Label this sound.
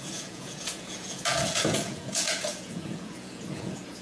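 glass jar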